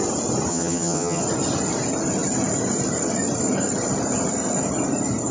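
Shallow stream water rushing steadily over a rock slab, an even rushing noise with a thin steady high tone above it.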